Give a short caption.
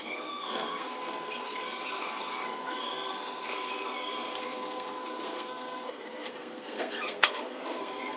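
A machine running steadily with a constant whine.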